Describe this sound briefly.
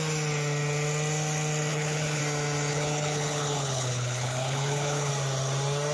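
Stihl gas cut-off saw on a walk-behind cart, its two-stroke engine running at high speed as the blade cuts asphalt.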